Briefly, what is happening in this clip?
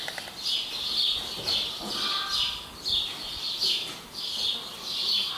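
Small birds chirping continuously in a dense, rapid chatter.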